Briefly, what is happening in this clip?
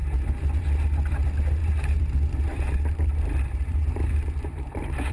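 Wind buffeting the microphone of a camera mounted on a Nacra 5.8 catamaran's hull, over water rushing and splashing along the hull as the boat sails fast.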